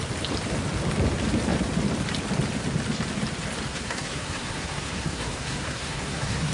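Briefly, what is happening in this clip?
A person splashing through muddy floodwater, under a loud, steady rushing noise that lasts throughout.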